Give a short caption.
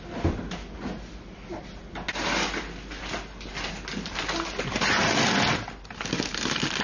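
Plastic bag of frozen green beans crinkling and rustling as it is handled.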